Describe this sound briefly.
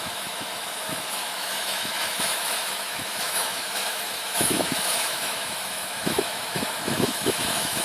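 Concrete minaret collapsing.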